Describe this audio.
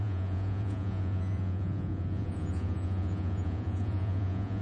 0 Lift FULL
A scary, mecanical, big elevator I created with multiples plugins and layers of my lift recordings.
A combination of START + ON + STOP.
cranck, lift, metal, mecanic, elevator, creak, rattle, door, old